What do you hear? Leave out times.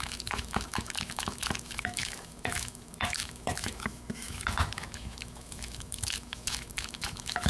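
Wooden spoon stirring cooked macaroni and cheese in a glass bowl, close to the microphone: a run of irregular sticky clicks and squishes.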